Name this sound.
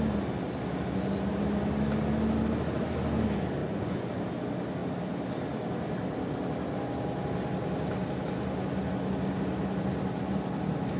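bus engine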